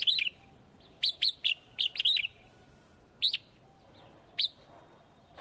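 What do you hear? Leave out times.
Red-whiskered bulbul singing: short phrases of a few quick warbling notes, repeated over and over with brief pauses between them.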